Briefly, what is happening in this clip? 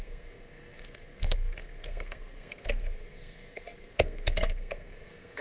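Computer keyboard typing in short, irregular bursts of keystrokes, with a faint steady hum underneath.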